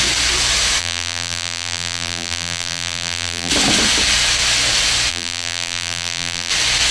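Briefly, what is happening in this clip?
Chicken and frozen mixed vegetables frying in oil in a skillet: a steady sizzling hiss, with a few sharp clicks of a metal spatula against the pan as the food is stirred.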